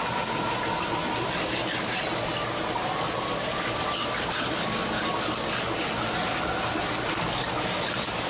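Knife blade slicing and scraping along a small shark's fillet on a cutting board: irregular wet cutting sounds with small clicks and taps of the blade, over a steady watery hiss.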